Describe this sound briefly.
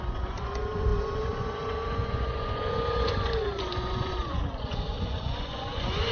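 Brushless electric motor and three-blade propeller of a Dynam Focke-Wulf Fw 190 RC warbird running at part throttle.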